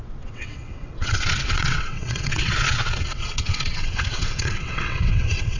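Woven plastic sack rustling and crinkling as it is handled, starting faintly just over half a second in and growing dense and crackly from about a second in.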